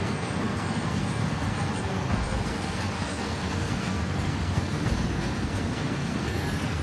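A freight train of covered sliding-wall goods wagons rolling past close by: a steady, loud noise of wheels running on the rails.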